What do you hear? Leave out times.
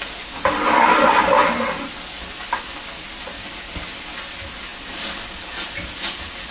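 Food frying in a pan: a steady sizzle, with scattered light spatula taps against the pan.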